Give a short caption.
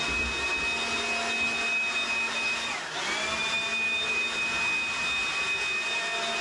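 DeWalt cordless handheld blower running at full speed with a steady electric whine.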